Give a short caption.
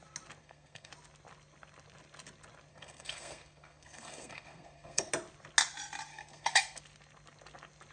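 Metal ladle stirring a boiling pot of rice porridge, clinking and knocking against the sides of the aluminium pot over the bubbling.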